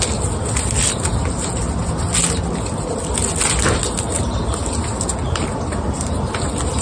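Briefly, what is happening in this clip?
Guinea pigs rustling and shuffling through straw bedding close to the microphone, with many small crackles and clicks from the straw. A steady patter of rain sits underneath.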